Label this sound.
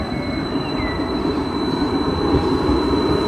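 tram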